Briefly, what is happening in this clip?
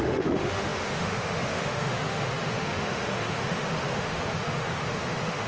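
Rough sea surf, choppy waves breaking and washing in steadily.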